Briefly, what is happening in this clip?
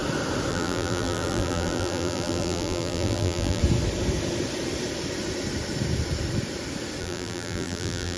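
Electric side-channel air blower for pond aeration running.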